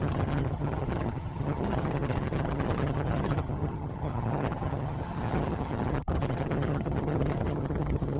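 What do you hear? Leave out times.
Wind buffeting the microphone from a moving car, with rumbling road and engine noise underneath.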